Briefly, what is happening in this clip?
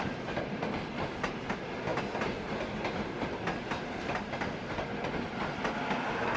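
A train running past close by, its wheels clattering steadily over the rail joints.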